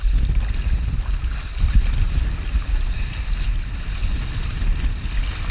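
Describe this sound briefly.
Steady wind rumbling on the microphone, with light water splashes now and then as a small hooked striped bass thrashes at the surface in shallow water.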